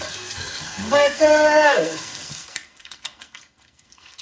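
Kitchen tap running into a steel sink as hands are rinsed, shut off a little under three seconds in, then faint wet rubbing and clicks of soaped hands. A person's voice speaks briefly over the water about a second in, the loudest sound.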